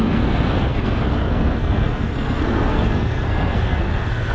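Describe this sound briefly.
ATV (four-wheeler) engine running steadily under way as it is driven across a field, with a constant drone and low rumble.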